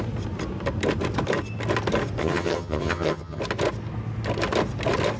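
Plastic clicking from the spin wheel of a Fisher-Price Little People toy school bus being turned by a finger, in runs of rapid clicks with short pauses between them.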